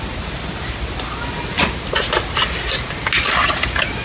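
Fingers peeling and handling thin craft vinyl on a wooden toilet seat lid: quiet at first, then scattered crackles and short scratchy rustles from about two seconds in, the sharpest a little before the end.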